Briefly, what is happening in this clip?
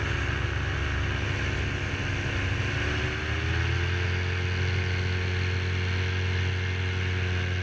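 Parajet V3 paramotor's two-stroke engine running steadily in flight.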